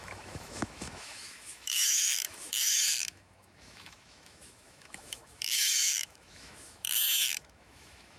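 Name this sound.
fly reel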